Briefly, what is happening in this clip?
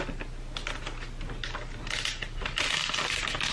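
Cardboard and paper packaging of an iPhone 12 Pro box being handled and torn open: a few sharp clicks and taps.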